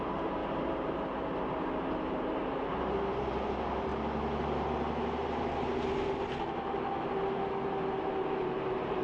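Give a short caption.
Leyland Olympian double-decker bus on the move, heard from inside its saloon: a loud, continuous drone of engine and road noise. The engine note rises and falls several times.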